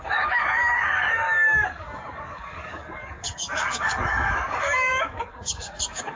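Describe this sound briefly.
Gamecock roosters crowing.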